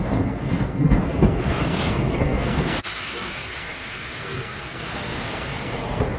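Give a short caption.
Southern Railway Schools class steam locomotive No. 926 letting off steam.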